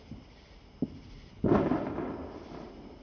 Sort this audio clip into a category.
Sound effects > Other